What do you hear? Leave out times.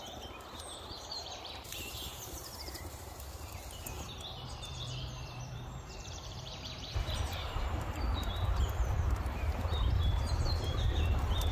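Woodland ambience: several small birds chirping and singing over a soft hiss.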